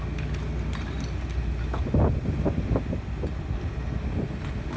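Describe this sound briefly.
Hitachi Zaxis 210 tracked excavator's diesel engine running steadily while its demolition grab tears apart a building's roof, with scattered cracks and crashes of breaking timber and falling debris.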